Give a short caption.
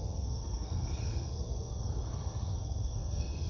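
Lakeside dawn ambience: a steady high insect trill over a low rumble.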